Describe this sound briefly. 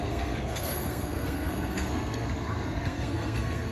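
Train rolling past: a steady, loud rumble of railcars.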